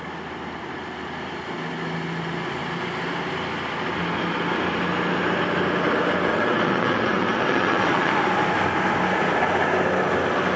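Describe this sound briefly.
Class 222 Meridian diesel-electric train departing, its underfloor Cummins diesel engines running under power with a steady whine.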